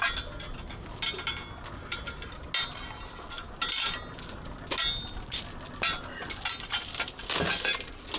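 Anchor chain clinking and clanking as the anchor is hauled aboard a small boat by hand and set down inside it: an irregular run of sharp metallic clanks.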